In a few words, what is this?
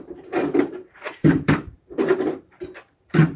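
rifle magazine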